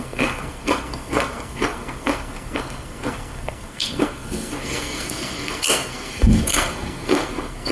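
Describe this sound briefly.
Crunching and chewing a Carolina Reaper and scorpion pepper tortilla chip.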